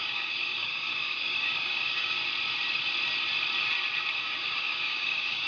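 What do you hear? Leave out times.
2x72 belt grinder running a Scotch-Brite surface conditioning belt.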